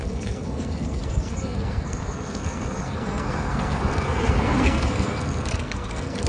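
Bicycle jolting along a concrete road, its mounted accessories rattling and clattering with the bumps over a steady low rumble of riding. Small birds chirp in the background, most clearly in the first half.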